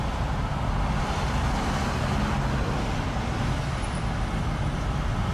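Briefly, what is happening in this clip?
Steady highway traffic noise: a continuous rumble and hiss of cars and tyres on a busy multi-lane road, with no single vehicle standing out.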